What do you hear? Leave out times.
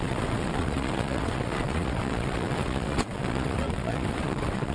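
Steady rush of air streaming over a glider's canopy and fuselage in flight, heard inside the cockpit.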